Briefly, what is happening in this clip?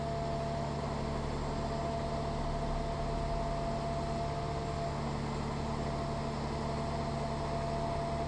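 Diesel engine of a truck-mounted concrete pump running steadily, with a constant whine over the engine's hum.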